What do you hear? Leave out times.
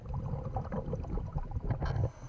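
A diver breathing underwater through a scuba regulator.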